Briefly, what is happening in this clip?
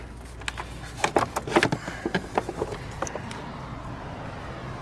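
Knocks and clicks of a car battery being fitted: the battery set down in its tray and the terminal clamp and hold-down bracket put on by hand.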